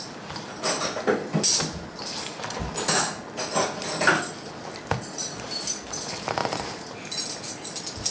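A plastic scraper stirring a sticky cereal, marshmallow and pecan mixture in a large stainless steel mixing bowl: irregular scrapes, squishes and knocks against the bowl.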